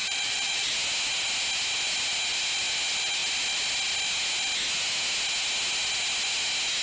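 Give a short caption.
Unprocessed output of a handmade all-tube noise source built around a 5823 vacuum tube.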